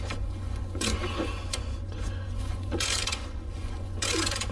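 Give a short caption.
Ratcheting wrench turning a stubborn 15 mm bolt.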